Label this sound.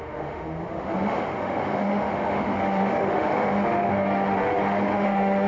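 car engine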